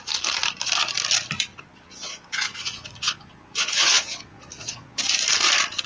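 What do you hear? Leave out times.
Pages of a book being flipped by hand.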